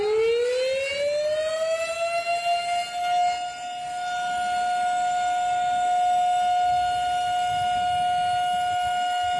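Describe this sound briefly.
Fire station siren winding up.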